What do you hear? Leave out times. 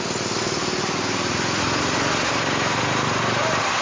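Diesel engines of heavy trucks pulling across a railway level crossing, over steady traffic noise.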